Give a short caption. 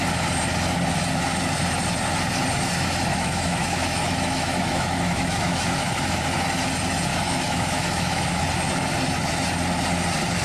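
Airbus H225 helicopter's twin turboshaft engines and turning rotors running steadily on the ground after start-up: a high thin turbine whine over a lower hum, even throughout.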